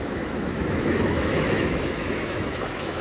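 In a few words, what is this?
ocean waves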